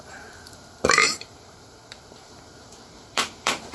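A man burps loudly once, about a second in. Near the end there are three sharp clicks or taps in quick succession.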